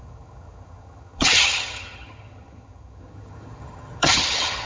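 Two suppressed rifle shots through an Aero Precision Lahar suppressor, about three seconds apart, each a sharp crack with a short trailing echo.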